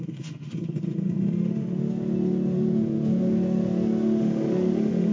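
A motorcycle engine running steadily close by. It grows louder about half a second in, then holds a steady drone.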